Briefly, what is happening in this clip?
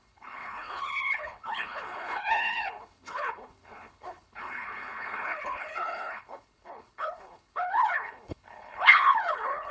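Week-old Entlebucher puppies whimpering and squeaking.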